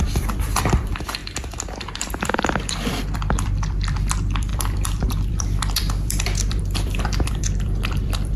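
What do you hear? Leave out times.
Kitten eating from a plastic bowl: a fast, continuous run of small chewing and mouth clicks.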